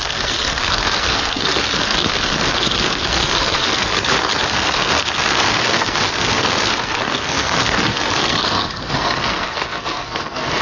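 White packing paper rustling and crinkling steadily as hands dig through a cardboard box and unwrap glassware from it, easing off briefly near the end.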